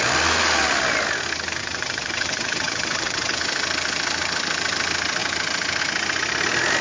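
Freshly overhauled Tata Indica V2 four-cylinder diesel engine catching right at the start and running up for about a second and a half, then settling into a steady idle. This is its first start after the rebuild.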